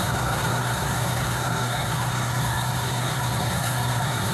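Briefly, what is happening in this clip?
1989 Detroit Diesel 6V92TA, a two-stroke turbocharged V6 diesel, idling steadily.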